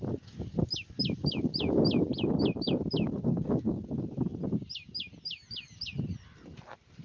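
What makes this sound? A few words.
bird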